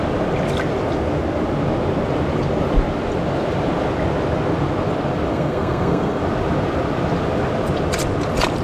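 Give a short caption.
Steady rush of river water flowing over rocks.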